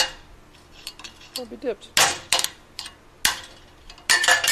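Several sharp metallic knocks and clinks of a steel screwdriver jabbed against a steel suspension arm while the burnt remains of a pressed-out rubber bushing are cleared from its eye. The knocks are spaced irregularly, with a quick ringing cluster near the end.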